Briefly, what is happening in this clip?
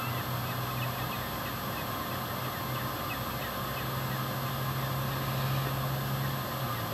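Many birds calling in short, scattered calls over a steady hiss.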